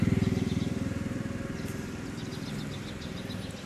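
A vehicle engine running with a rapid, even pulsing beat, loudest at first and fading steadily away.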